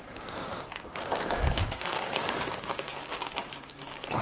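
Rustling and light tapping of hands handling packaging and containers, with a dull knock a little under two seconds in and another low thud near the end.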